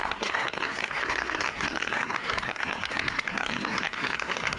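A large audience applauding, a dense continuous patter of many hands clapping.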